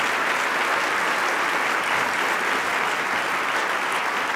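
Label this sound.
applause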